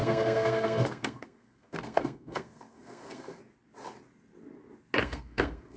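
Sewing machine running steadily, stitching, then stopping about a second in. A few scattered knocks and clicks of handling at the machine follow.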